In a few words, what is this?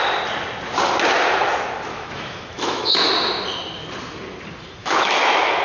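squash ball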